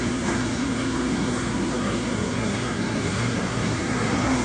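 Steady low machinery hum, with a few steady tones in it.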